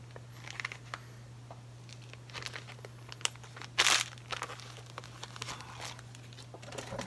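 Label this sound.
jig tying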